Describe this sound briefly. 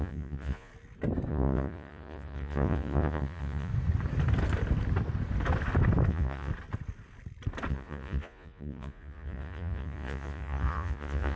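Electric mountain bike descending a rough dirt trail at speed: wind buffeting the microphone, tyres rolling over dirt and roots, and the bike rattling over bumps.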